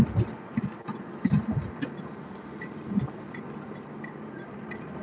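Car cabin noise while driving: a steady low rumble with a few short low thumps in the first two seconds and another about three seconds in, and faint scattered ticking.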